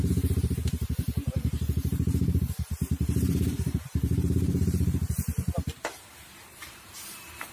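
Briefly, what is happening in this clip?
Chicken frying in a pan over a wood fire: a faint sizzle, with a few sharp clicks of the spatula against the pan.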